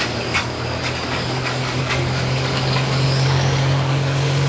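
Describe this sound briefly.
Turbocharged diesel engine of a pro stock pulling tractor.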